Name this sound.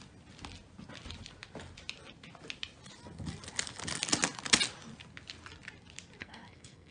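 plastic bag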